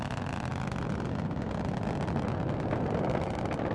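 Delta IV Heavy rocket's three RS-68 engines in powered ascent: a steady, rough rumble with crackle, strongest in the low end.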